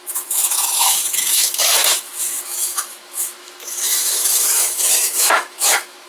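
Cardboard shipping box being cut and pulled open by hand, with scraping and crinkling of cardboard and tape. Two sharp clacks, about one and a half and five seconds in, are the loudest sounds.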